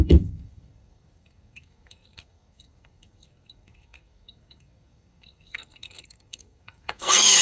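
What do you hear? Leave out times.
Power drill with a small bit drilling into the top pin chamber of an old brass Yale mortise cylinder, freehand, to drill out a seized top pin.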